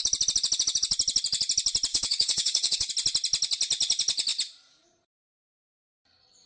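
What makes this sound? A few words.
songbird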